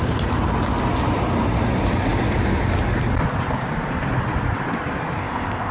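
Road traffic passing on a busy street: a steady wash of car noise with a low rumble that fades about halfway through as a vehicle goes by. A few light knocks sound over it.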